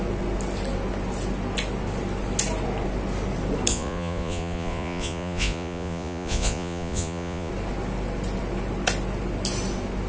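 Wet eating sounds of rice and kadhi eaten by hand: scattered short smacks and squelches from lips and fingers, about a dozen, the loudest a little past three and a half seconds in.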